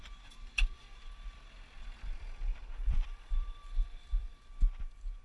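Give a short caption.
Irregular low rumbling and thumping from wind and movement on a head-worn camera's microphone, with three sharp knocks spread through, as the wearer climbs down from a tractor and walks over grass.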